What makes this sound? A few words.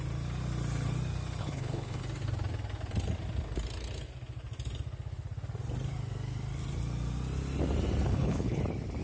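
motorcycle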